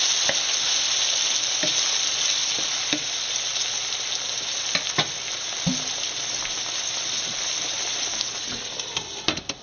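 Potato masala sizzling in a hot nonstick frying pan with a little water added: a steady hiss with a few light clicks. About nine and a half seconds in, a glass lid is set on the pan with a clink, and the sizzle drops to a muffled hiss.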